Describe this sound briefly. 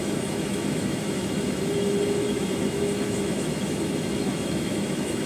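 Cabin noise inside a Boeing 737-900ER on the ground with its CFM56-7B engines at idle: a steady low rumble with a steady hum and a faint high whine.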